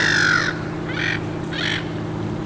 A detailed recording of wildlife and suroundings at the bend of the River Coquet as it leaves the cozy village of Warkworth, Northumberland.
Recorded on an early Saturday afternoon in the Spring 2015.
Morpeth, UK